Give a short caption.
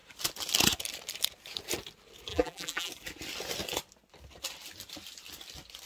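Keyboard packaging being torn and crumpled by hand.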